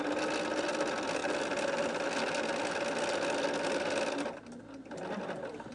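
Bernina sewing machine stitching patchwork pieces for a quilt block at a steady speed. It stops about four seconds in.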